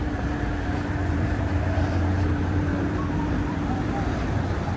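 Vehicle engine running: a steady low hum with a higher steady tone that fades out about four seconds in.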